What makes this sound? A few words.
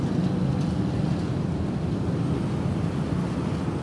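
level crossing alarm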